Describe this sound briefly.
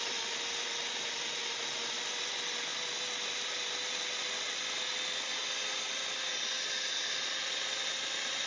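Electric mini food chopper running, chopping shallots, garlic and red chillies into a paste.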